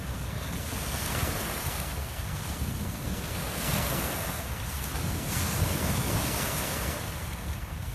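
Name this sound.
lake waves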